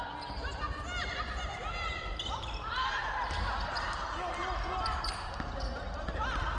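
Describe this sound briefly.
A basketball bouncing on a hardwood gym floor during play, with players and onlookers calling out and shouting, echoing in a large hall.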